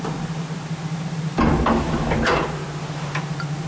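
Mechanism of a 1936 ASEA traction elevator with a collapsible gate: one heavy clunk about one and a half seconds in, followed by two lighter clacks, over a steady low hum.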